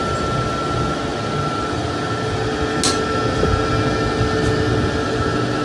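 Small vertical milling machine running with a steady hum and faint whine. A single sharp click sounds about three seconds in.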